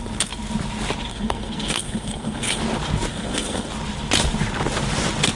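Footsteps crunching through dry nalca (Gunnera tinctoria) leaf litter, the dead leaves breaking with a papery, cardboard-like crackle. The sharp cracks come about once a second at uneven intervals.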